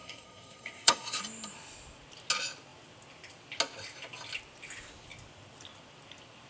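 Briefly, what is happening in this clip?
Sharp clicks and knocks from feeding tongs against a glass tank, with small wet splashes as an African bullfrog lunges at a superworm in shallow water.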